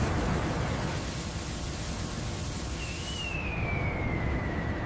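Steady rushing and hissing of high-pressure water jets spraying large tyres in a churning hot-water wash bath. About three seconds in, a thin whine joins it and slowly falls in pitch.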